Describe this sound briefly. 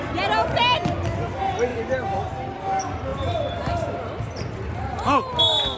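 Basketball play on a hardwood gym court: a ball bouncing, short high squeaks of sneakers, and spectators talking and calling out.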